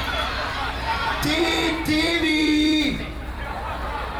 People and students occupied the Legislature Yuan, The night before the end of the student movement, A lot of students and people gathered in front of the Plaza, Post to complain against the student movement during, Very special thing is to require the use of such profanity as the content
9 April 2014, 22:41